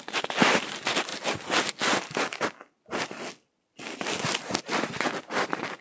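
Crackling, rustling handling noise from a phone held and moved close to the face, with fingers and clothing rubbing over the microphone. It comes in irregular bursts, with brief breaks about two and a half and three and a half seconds in.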